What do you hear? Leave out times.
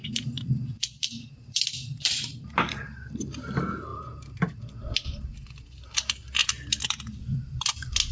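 Plastic corrugated wire loom and wiring being handled and pushed into place by hand, with small clicks and crackles throughout.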